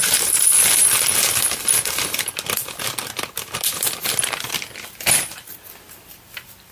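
Small resin charms on metal rings, with beads attached, clinking and jingling together as they are handled. A louder clack comes about five seconds in, and then it goes quiet.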